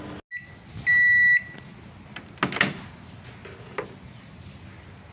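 Samsung microwave oven humming as it heats, then its end-of-cycle beep: a short faint beep and then a loud half-second beep about a second in, signalling the timer has run out. A clunk follows about two and a half seconds in as the door is opened, then a lighter click a second later.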